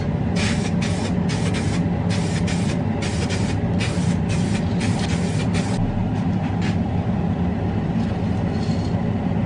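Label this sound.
spray can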